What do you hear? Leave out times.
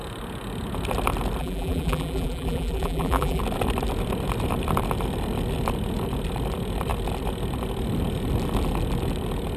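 Moving bicycle on a city street: steady rumble of wind on the microphone and tyres on tarmac, with passing car traffic.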